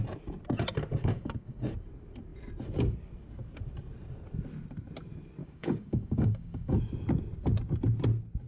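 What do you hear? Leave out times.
Irregular metal clicks, clinks and knocks from hand-fitting the reverse gear and shift fork into an open snowmobile chaincase and handling its cover and bolts, in several short clusters.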